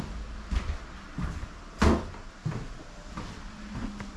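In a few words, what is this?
knocks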